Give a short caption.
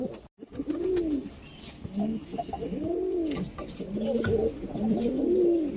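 Domestic pigeons cooing: low, overlapping coos from several birds.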